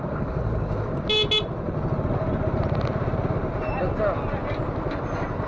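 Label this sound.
motorcycle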